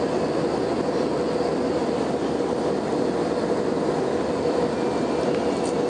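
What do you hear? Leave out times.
Steady cabin roar of an Airbus A320 in flight, heard from a window seat over the wing: engine noise and airflow, with a steady hum running through it.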